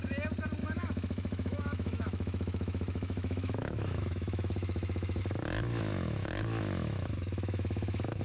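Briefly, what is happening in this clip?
BMW G 310 RR's single-cylinder engine through a replica SC Project full-system exhaust, freshly cold-started: it idles loud and steady.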